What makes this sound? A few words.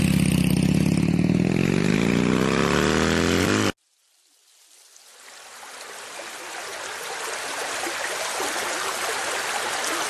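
waterfall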